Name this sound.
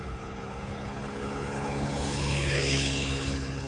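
engine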